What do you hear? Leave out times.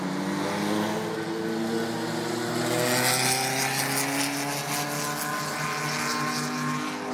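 Vintage racing cars running on a road course, engines revving as they accelerate past one after another.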